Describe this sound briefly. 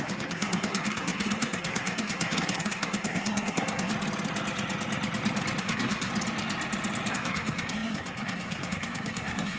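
1966 Mercury 39 two-stroke outboard idling steadily with its lower unit in a tub of water.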